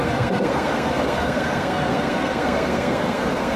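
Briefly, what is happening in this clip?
Fireworks display: a steady low rumble of bursts and their echoes.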